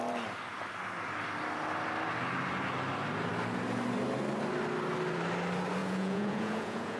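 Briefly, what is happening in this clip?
Sports car engines accelerating away one after another, each rising in pitch through the gears with short drops at the shifts, among them a white Nissan 300ZX and an Infiniti G coupe.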